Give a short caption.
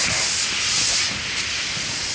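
A cat scrabbling and rubbing against a thin frame on a wooden floor: a steady scratchy rubbing noise with scattered light taps and clicks.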